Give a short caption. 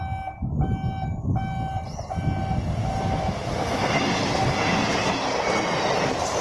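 Electric multiple-unit local train passing close by at speed, a loud continuous rush and rumble of wheels on rails.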